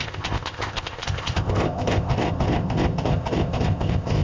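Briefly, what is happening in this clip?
A new, not yet broken-in Lycoming IO-390 four-cylinder aircraft engine, with its propeller, running at low power just after starting.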